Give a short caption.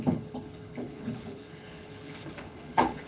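Wooden-framed railway clock being handled and hung on a wall.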